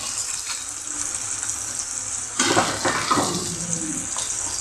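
Chopped onions and tomatoes sizzling softly in oil in a kadai. About two and a half seconds in comes a brief louder burst with a few sharp knocks as a spoonful of garlic chutney paste goes into the pan.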